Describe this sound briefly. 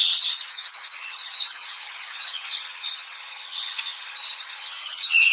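Songbird singing.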